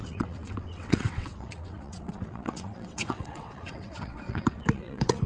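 Tennis rally on a hard court: sharp knocks of a ball being struck and bouncing, mixed with a player's quick running footsteps, with a cluster of knocks near the end.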